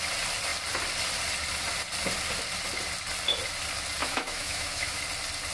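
Tomatoes frying in oil with onions, green chillies and whole spices in a pan, a steady sizzle, with one brief clink about three seconds in.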